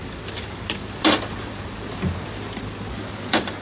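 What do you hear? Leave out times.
Glass bottles and glasses clinking and knocking on a wooden table as they are handled.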